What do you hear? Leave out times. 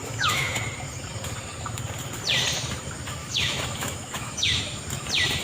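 A bird calling again and again in short, steeply falling notes, about six of them, over a steady high-pitched insect drone.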